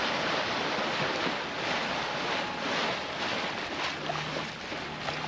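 Bow wave rushing and splashing along the hull of a Catalina 42 sailboat under way, with wind on the microphone. A faint low steady hum joins about four seconds in.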